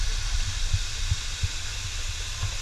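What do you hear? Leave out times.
Steady hiss of a waterfall and the rocky stream below it, water rushing without a break.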